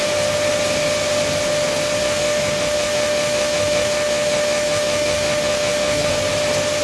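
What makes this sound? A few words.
wood grinder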